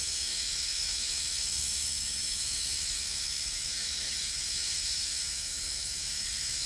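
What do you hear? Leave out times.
Tornador compressed-air cleaning gun blowing on car floor carpet: a steady, loud, high hiss of air from the nozzle.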